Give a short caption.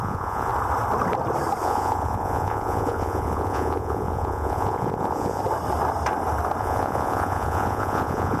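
Steady, muffled underwater rumble with a few faint clicks.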